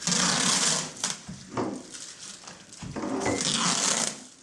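Pre-taped plastic masking film being unrolled along a cupboard top: the tape peels noisily off its roll in two stretches of about a second each, with a sharp click between them.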